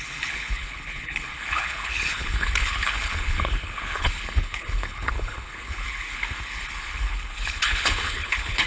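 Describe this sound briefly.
Hockey skate blades scraping and carving on the ice in rhythmic strides, with a low rumble of wind on the microphone.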